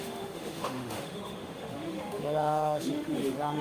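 People's voices talking over a background din of crowd noise, with a few short clicks and knocks in between.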